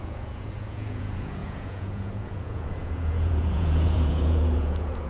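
A motor vehicle engine running nearby with a low hum, swelling louder about four seconds in and then fading as it passes, with a couple of faint clicks.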